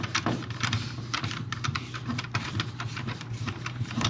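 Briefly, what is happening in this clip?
A screwdriver working the mounting screws of a plastic old-work electrical box set in drywall, a dense run of small clicks and scrapes, mixed with handling of the cable and hand tools at the box. A steady low hum lies underneath.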